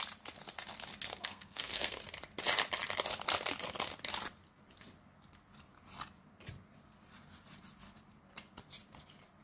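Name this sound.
booster pack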